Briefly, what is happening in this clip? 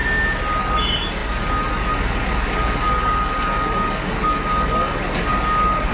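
Heavy machinery working rubble: a front loader's engine running with its reversing alarm beeping steadily in one tone, over crowd voices.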